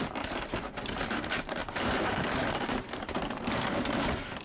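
Clear plastic blister packaging crinkling and crackling as it is handled and pulled open, loudest about two seconds in and again near the end.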